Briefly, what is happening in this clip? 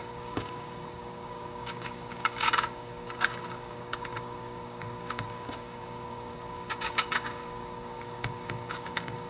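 Small steel bolts and a lock washer clinking against the metal drive clutch plate as they are set in place and threaded by hand, in scattered clusters of light clicks.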